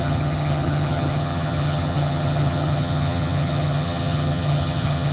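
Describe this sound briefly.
John Deere 955 combine harvester running steadily as it cuts wheat.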